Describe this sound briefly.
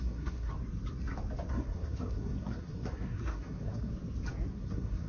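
Outdoor riverbank ambience: a steady low rumble, like wind buffeting the microphone, with many faint scattered ticks and clicks.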